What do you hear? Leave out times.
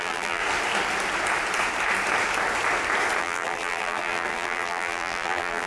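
Audience applauding after a live string orchestra performance.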